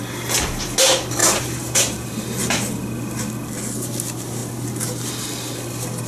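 A few light knocks and taps of handling on a wooden workbench in the first three seconds, the loudest about a second in. Then faint rubbing of a rag wiping excess glue from a freshly glued wooden joint.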